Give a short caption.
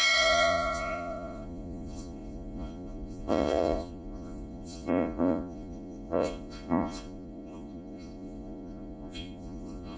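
Tabletop eating sounds as a roast Cornish hen is pulled apart by hand.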